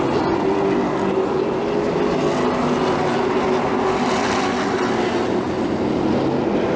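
A pack of late model stock cars racing past, their V8 engines running loud and steady at speed, with the pitch shifting as the cars come through.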